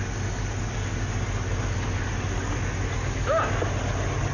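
GE C30 diesel-electric locomotives approaching, their diesel engines running with a steady low drone.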